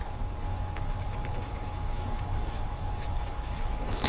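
Fingertips rubbing and tapping on tarot cards laid on a table: light scratching and many small clicks of card stock, over a low steady background rumble.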